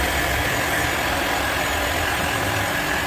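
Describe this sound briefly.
Heat gun running steadily, drying freshly brushed-on stain on a wooden drawer front: a constant rush of blown air and fan noise with a faint high whine.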